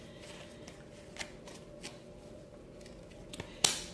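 Tarot cards being handled while the next card is drawn: a few faint clicks and rustles, then a sharper card snap just before the end.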